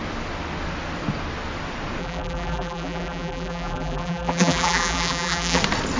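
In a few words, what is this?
running water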